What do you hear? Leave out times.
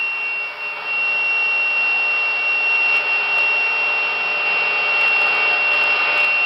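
Electric motor of a double miter saw running steadily, a high steady whine over an even hiss.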